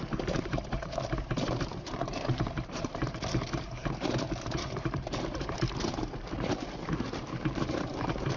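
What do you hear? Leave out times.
Motorcycle rolling along a gravel road with wind rumbling on the microphone.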